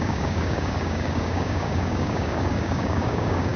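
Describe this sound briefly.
Motorboat engine running steadily with the boat under way, a low steady hum under a broad rush of wind and water.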